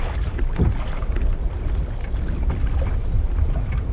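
Wind rumbling on the microphone, with water lapping and splashing against a kayak hull.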